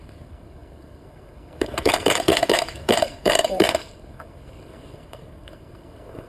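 Gas-blowback airsoft rifle, a WE SCAR-L, firing about eight quick semi-automatic shots over one and a half seconds in two short strings, each shot a sharp clack of the bolt cycling.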